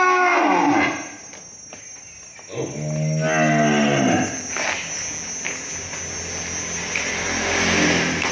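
Cattle mooing twice: a falling moo right at the start, and a deeper, shorter one about two and a half seconds in. After that the pen is quieter, with low steady background noise.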